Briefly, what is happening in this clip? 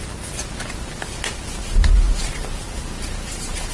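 A sheet of origami paper being folded and creased by hand: faint rustling with scattered sharp crinkles and clicks.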